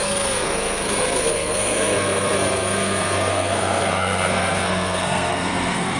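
AgustaWestland HH-139A (AW139) twin-turbine helicopter in flight overhead: its five-blade main rotor and engines run steadily, with a low rotor hum that fades a little near the end as the helicopter turns away.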